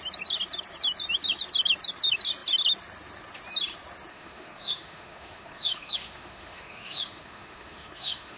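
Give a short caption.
Kecial kuning, a white-eye, singing: short, high chirps that slide downward, some single and some in fast tumbling runs, over a steady high hiss.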